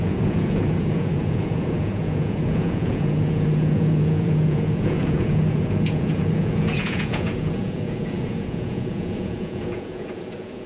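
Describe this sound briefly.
Heritage streetcar running along its track, heard from inside the car: a steady rumble with a low hum.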